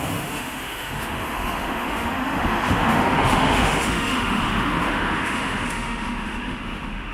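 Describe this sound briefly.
A car passing by.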